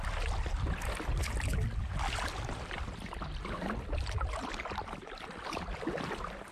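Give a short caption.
Kayak paddle strokes splashing and dripping beside a Gumotex Twist 2 inflatable kayak.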